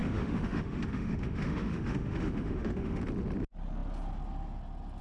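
Loud rushing wind and road noise on the microphone of a moving bicycle. The sound cuts out for an instant about three and a half seconds in and comes back quieter and steadier.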